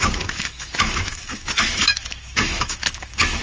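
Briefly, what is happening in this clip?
Machete chopping into a green bamboo stalk.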